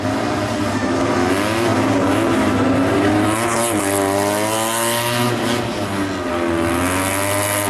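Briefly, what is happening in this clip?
Tuned classic Fiat 500's air-cooled two-cylinder engine revving hard, its pitch repeatedly rising and falling as the car accelerates and brakes between cones on a gymkhana course.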